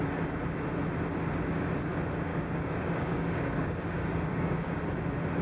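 Steady road noise inside a moving car: tyres running on wet asphalt over a low engine hum.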